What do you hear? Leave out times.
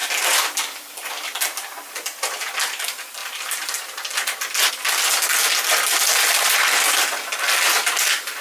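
Clear plastic packaging crinkling and rustling as it is handled and opened by hand, in a steady run of irregular crackles.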